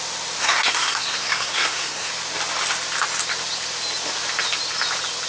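Close handling noises as a slingshot is readied for shooting: a string of short clicks and rustles, the sharpest about half a second in. Birds chirp faintly in the background.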